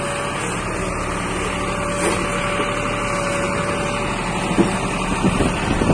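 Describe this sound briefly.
A tractor's diesel engine runs steadily while it powers a tractor-mounted BULL backhoe digging, with a steady whine over the engine.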